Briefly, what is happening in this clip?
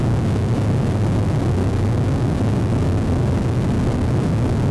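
Harsh noise wall: a dense, unchanging wall of distorted static at near full loudness, heaviest in a low rumble, with no rhythm, pitch or breaks.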